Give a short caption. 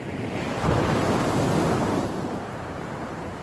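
Sea waves breaking on the beach, three surges that swell and fade, with wind on the microphone.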